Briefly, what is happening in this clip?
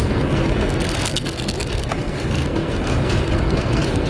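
Steady low rumble of a high-speed train running, heard inside the carriage.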